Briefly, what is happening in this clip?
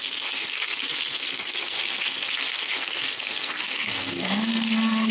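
Flour-coated chicken pieces deep-frying in hot oil in a pan, a steady dense sizzle and crackle.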